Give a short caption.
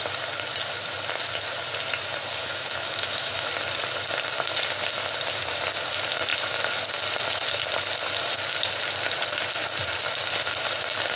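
Onion and capsicum pieces sizzling in a nonstick frying pan on high heat, stirred with a wooden spatula that clicks and scrapes against the pan.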